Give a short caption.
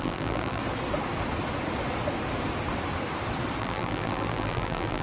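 Small mountain waterfall and cascades pouring into clear rock pools: a steady rush of falling water.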